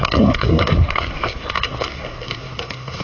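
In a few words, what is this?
clicks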